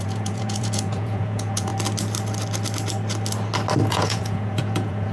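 Small metal parts of an angle-grinder chainsaw attachment being handled and fitted: many light clicks and taps, with one sharper knock about four seconds in.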